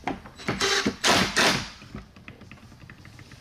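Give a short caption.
A few knocks as an 8-inch subwoofer is handled into a wooden enclosure.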